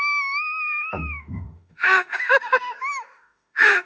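A person laughing in a high, drawn-out squeal that wavers in pitch for about a second and a half, then breaks into short separate bursts of laughter, with a brief pause near the end before it starts again.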